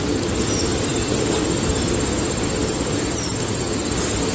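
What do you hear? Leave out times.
Crickets trilling steadily in the background, a thin high, finely pulsed buzz, over low, even outdoor noise and a faint steady hum.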